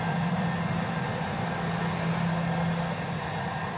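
Boeing 717's Rolls-Royce BR715 turbofan engines running at taxi power, a steady jet rumble with a low hum and higher whine, growing slightly quieter near the end as the aircraft turns away.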